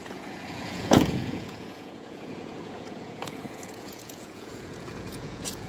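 Steady street traffic noise, with one loud sharp knock about a second in and a few faint clicks.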